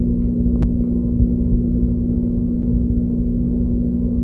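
A steady low hum with two held tones over a low rumbling background, like a running appliance, with a faint click about a second in.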